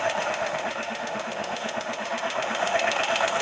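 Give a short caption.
Honda Varadero 125's V-twin engine idling steadily with a fast, even mechanical beat, quite loud close up. The owner wonders whether the noise is the tappets.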